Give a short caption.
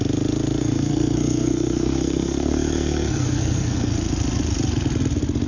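Dirt bike engine running at trail speed, the revs shifting up and down a few times as the throttle is worked over the rutted ground.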